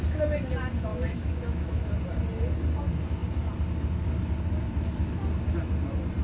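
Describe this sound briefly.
Leyland Panther bus's diesel engine idling steadily, heard from inside the saloon.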